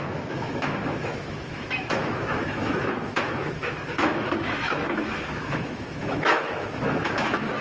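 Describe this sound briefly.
Steady machinery running on a fish-factory deck, with irregular metal bangs and clatter as frozen fish blocks are knocked out of freezer trays and slid onto a steel conveyor chute. A handful of louder bangs stand out among the smaller knocks.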